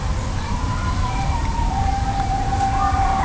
Court-St.-Étienne, Belgique - Geese
In a rural place, a rooster is shouting, two runners saying hello and two geese coming to see what's happening.
Court-St.-Étienne, Belgium, 11 September 2015, 11:55